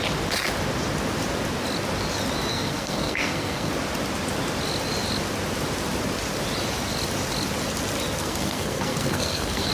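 Outdoor ambience: a steady hiss with faint, short, high chirps that come and go every second or so. A few light clicks near the start, and a sharper click about three seconds in.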